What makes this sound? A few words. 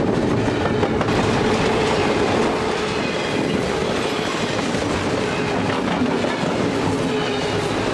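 freight train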